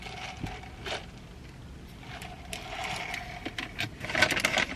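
An iced sparkling drink sucked up through a plastic straw in a few soft pulls, followed by light clicks of ice and cup handling near the end.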